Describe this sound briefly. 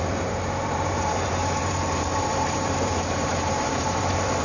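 Foremost Barber DR-12 dual-rotary drill rig running steadily: the loud, even noise of its diesel deck engine and air compressor, with a constant low hum.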